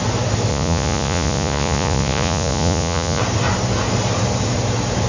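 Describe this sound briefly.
Air spray gun hissing as it sprays paint.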